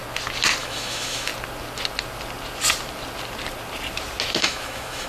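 Small sharp clicks and ticks of tiny metal springs and contacts being worked out of a clear plastic contact block by rubber-gloved fingers. About eight scattered clicks, the loudest about three-quarters of half a second in, with three in quick succession about two-thirds of the way through.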